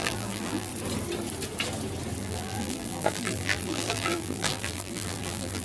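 Okonomiyaki (cabbage, batter and eggs) sizzling on a hot flat iron griddle, a steady frying hiss dotted with many small pops and crackles.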